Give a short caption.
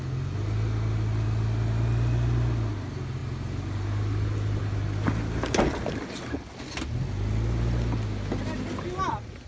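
Lexus LX450's 4.5-litre inline-six engine running at low revs under load, its drone rising and falling with the throttle as the truck crawls over rocks, growing louder as it comes closer.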